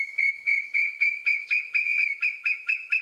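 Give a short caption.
Tinamou call.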